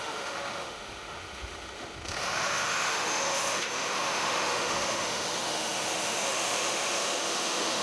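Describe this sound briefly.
Engines of a dump truck and a stuck ambulance van revving hard under load while the truck tows the van free with a rope.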